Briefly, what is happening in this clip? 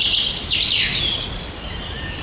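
Wild birds singing over a steady outdoor background hiss.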